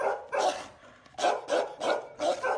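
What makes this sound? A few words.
dog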